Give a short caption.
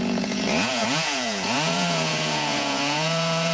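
Two-stroke chainsaw cutting into a pollarded willow.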